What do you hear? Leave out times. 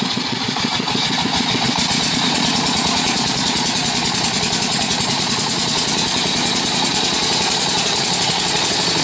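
Single-cylinder diesel engine of a công nông two-wheel tractor chugging hard with a rapid, even beat while it pulls a cart with riders through deep mud up a slope.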